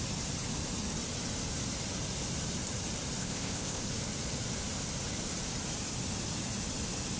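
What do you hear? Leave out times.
A rocky stream cascading over boulders in small falls: a steady, even rush of water.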